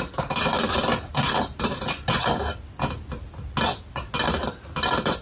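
A steel part hanging on a wire, freshly quenched in motor oil, clinking and scraping against the inside of a tin can as it is moved about, in irregular clusters of light metal clicks.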